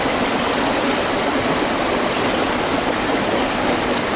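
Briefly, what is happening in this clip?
Steady rush of a creek's running water, even and unbroken.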